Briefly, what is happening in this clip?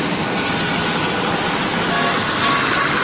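A long procession of motorcycles riding past, their engines running together in a continuous din, with horns tooting now and then.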